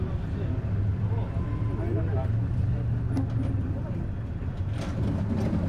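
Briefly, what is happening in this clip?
Low steady engine hum of an idling vehicle, heard from inside it, with road traffic around.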